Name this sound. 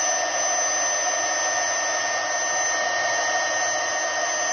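heat gun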